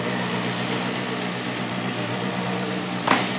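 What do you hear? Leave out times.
A truck engine running steadily.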